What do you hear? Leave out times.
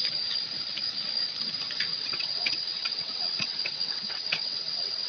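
A steady high-pitched insect drone over a constant rush of water from river rapids, with scattered short chirps.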